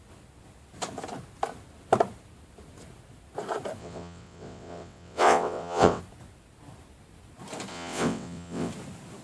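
Small piston engine built from a refrigerator compressor being turned over by hand with its head off: metallic clicks and short scrapes in four irregular bursts, loudest about halfway through.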